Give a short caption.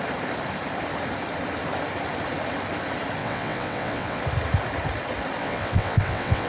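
Small backyard waterfall spilling over rocks into a pond: a steady rush of running water.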